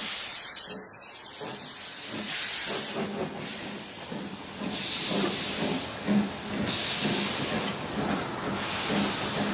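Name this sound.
steam locomotive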